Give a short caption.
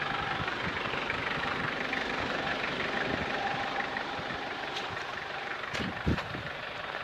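Toyota Land Cruiser LJ73's four-cylinder diesel engine idling steadily, with scattered light clicks and thumps over it.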